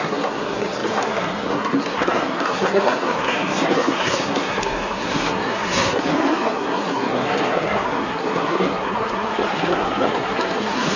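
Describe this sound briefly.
Steady rush of a river flowing over a riffle.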